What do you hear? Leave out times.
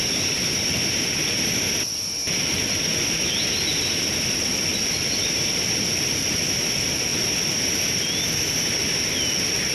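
Outdoor bush ambience: a steady high-pitched insect drone over a wide hiss of background noise, with faint scattered bird chirps.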